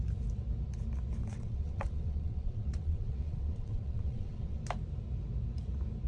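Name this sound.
paintbrush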